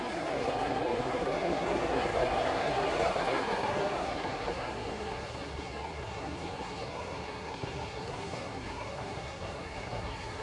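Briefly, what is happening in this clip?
JR Freight EF66 electric locomotive hauling the Toyota Long Pass Express container train, approaching and passing.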